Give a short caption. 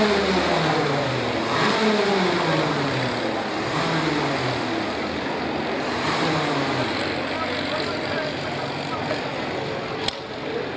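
Several racing kart engines running together on the circuit.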